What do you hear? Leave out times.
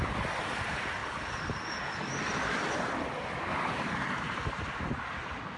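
Expressway traffic passing below.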